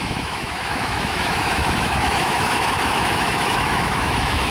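Sea surf breaking and washing over a rocky shoreline: a steady rush that swells in the middle and eases again, with wind gusting on the microphone underneath.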